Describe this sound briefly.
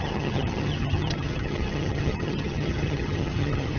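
Steady low rumble of wind and water slapping against a small fishing boat's hull on open water, with no clear separate event standing out.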